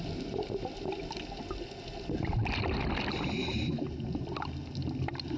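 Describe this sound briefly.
Scuba regulator breathing heard underwater.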